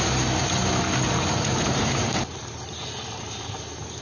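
Pot of chicken in coconut-water broth boiling on the stove, with peanuts just added: a steady bubbling hiss with a few light clicks. It cuts off abruptly a little past halfway through, leaving only faint background.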